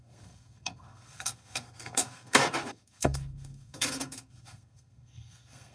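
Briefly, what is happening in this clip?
A run of sharp clicks and knocks as soldering tweezers and a hand torch are handled on a metal bench.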